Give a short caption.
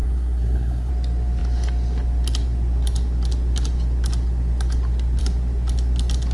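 Computer keyboard typing.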